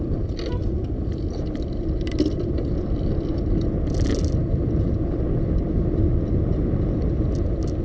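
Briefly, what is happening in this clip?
Riding noise of a bicycle: a steady rush of wind and road noise on the camera's microphone that swells and eases a few times, with scattered small clicks and rattles from the bike and the camera mount.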